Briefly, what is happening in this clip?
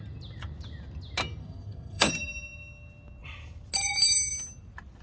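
Steel drum-brake hardware on a 1995 Ford F-150, springs, adjuster cable and brake shoes, clinking as it is fitted by hand.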